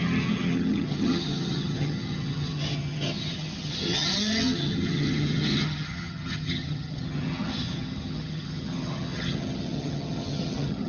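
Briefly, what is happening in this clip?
Motocross dirt-bike engines revving up and down as the bikes ride a dirt track, pitch rising and falling with the throttle.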